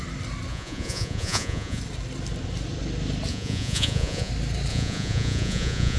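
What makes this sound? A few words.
vehicle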